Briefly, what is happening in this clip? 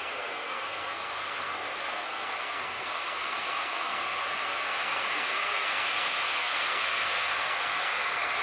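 Airbus A350's Rolls-Royce Trent XWB turbofans running at taxi power, a steady jet rush and whine.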